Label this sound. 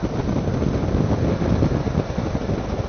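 motorcycle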